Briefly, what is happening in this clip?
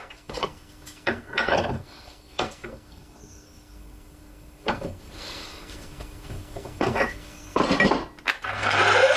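Milling machine spindle running.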